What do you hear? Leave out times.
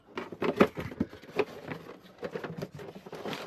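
Cardboard toy box being opened and tipped out: rustling and scraping of the flaps, with knocks and clatter as the plastic pieces and printed card insert slide out.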